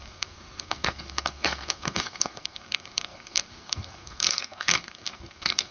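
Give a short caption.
Plastic wrapping crinkling and tearing as a plastic surprise egg is unwrapped and opened, with scattered clicks and rustles of handling.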